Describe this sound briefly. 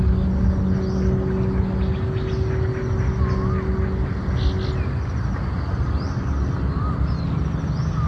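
Outdoor morning ambience.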